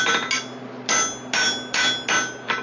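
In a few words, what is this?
hammer on anvil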